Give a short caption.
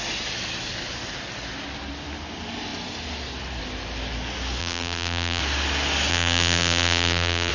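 Road traffic on a town street, with cars passing.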